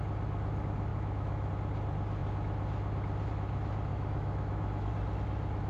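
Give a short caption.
Farm tractor engine idling steadily close by, a constant low hum that does not change in pitch or level.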